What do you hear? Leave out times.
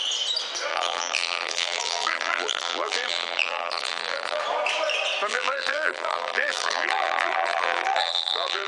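Basketball game on a wooden court: the ball bouncing as it is dribbled, many short sharp strikes, over players and spectators calling out, all echoing in a large sports hall.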